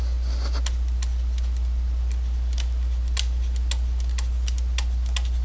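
Stylus pen tapping on a tablet screen during handwriting: a dozen or so light, irregular clicks over a steady low hum.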